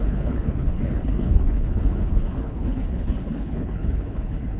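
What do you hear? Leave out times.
New York City subway N train car running along the track, a steady loud rumble of wheels on rail heard from inside the car, with a few faint clicks.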